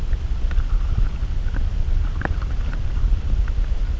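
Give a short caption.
Steady low rumble of wind buffeting the microphone, with a few faint light ticks.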